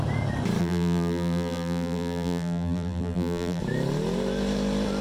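The engine of a homemade off-road reverse trike revving up as it accelerates and holding its pitch. About halfway through it eases off briefly, then climbs again and holds.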